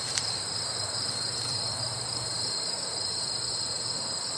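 Crickets trilling, a faint, steady, high-pitched sound with no pauses.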